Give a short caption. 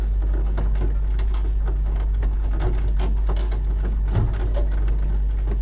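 Scattered small clicks and taps as a wire harness is pressed into the plastic cable guides of a laser printer's chassis, over a steady low hum.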